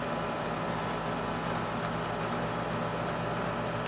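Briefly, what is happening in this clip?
A steady mechanical hum with several held tones over a soft, even noise, unchanging throughout.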